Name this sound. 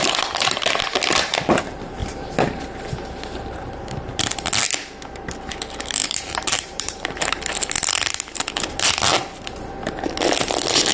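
plastic wrapping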